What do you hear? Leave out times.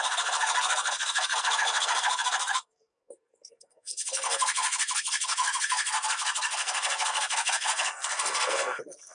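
Hand saw cutting through a thick wooden blank, in several stretches of steady sawing, each cut off abruptly.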